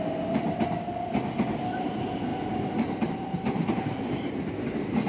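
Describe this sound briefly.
JR West 287 series electric limited express pulling out of the station: a steady rumble with clicking wheels over rail joints.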